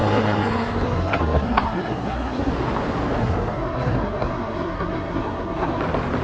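Cars driving across a railroad crossing, their tyres clicking lightly over the rails, over a steady low hum.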